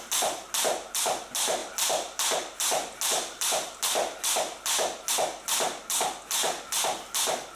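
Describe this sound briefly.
Jump rope skipping on a wooden floor.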